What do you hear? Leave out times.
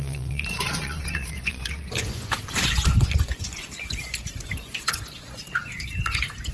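Water dripping and lapping in a basin of live fish, with small clicks.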